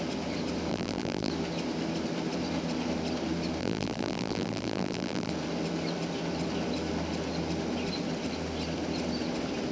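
Müller four-seat gondola lift running: a steady, even hum from the moving haul rope and line equipment, with several low tones held constant throughout.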